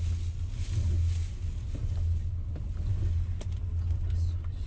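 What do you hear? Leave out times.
Steady low rumble of a moving passenger train, heard from inside the carriage, with faint irregular clicks and rattles over it.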